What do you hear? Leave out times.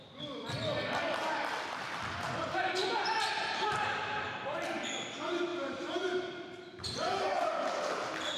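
Live basketball game sound: the ball bouncing on a hardwood gym floor, with players' voices calling out indistinctly, echoing in a large gymnasium.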